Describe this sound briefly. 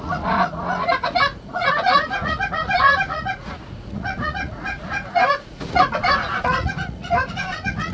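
Canada goose honking and clucking: a rapid, continuous string of short calls.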